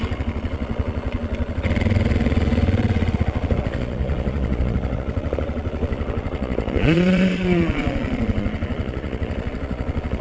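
Two-stroke dirt bike engine running at a low, steady putter, with a stronger burst of throttle about one and a half seconds in and a quick rev that rises and falls about six and a half seconds in.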